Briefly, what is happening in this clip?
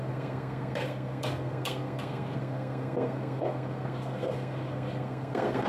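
Kitchen bowl and utensils clinking and knocking on the counter while food is mixed and handled.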